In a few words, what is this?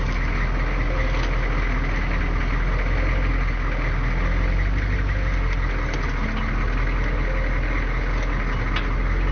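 truck engine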